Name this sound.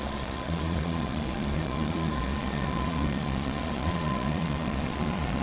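vehicle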